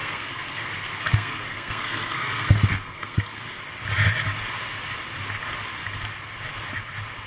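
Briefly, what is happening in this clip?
A snowboard sliding and carving over snow, a steady scraping hiss with wind buffeting the camera microphone, and a few sharp thumps as the board hits bumps.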